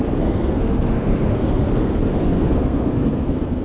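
Steady rumbling noise, heaviest in the low end, that starts suddenly at the very beginning and holds even throughout.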